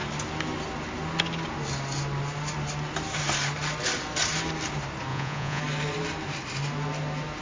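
Snap-off-blade utility knife scraping through paper in short strokes while cutting out a shape, over a low steady hum that steps between two pitches.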